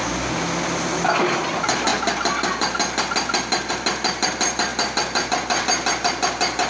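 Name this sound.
hydraulic breaker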